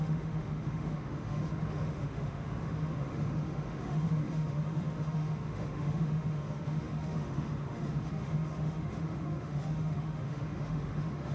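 Cabin noise of a 2.0-litre Subaru Forester cruising on the road: a steady low engine drone under even tyre and wind rush.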